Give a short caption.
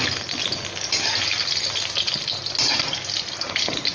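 Brinjal slices sizzling and crackling in hot oil in a kadai while a spatula turns them over.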